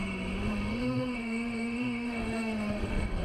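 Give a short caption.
DJI F450 quadcopter's brushless motors and propellers heard from its onboard camera: a steady hum that wavers in pitch with the throttle.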